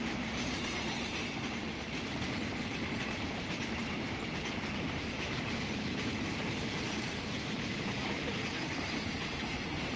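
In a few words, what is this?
freight train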